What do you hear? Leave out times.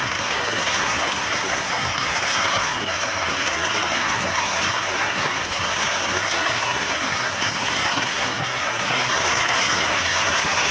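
Car driving on a wet road in rain, heard from inside the cabin: a steady hiss of tyres on wet asphalt over the engine's low hum.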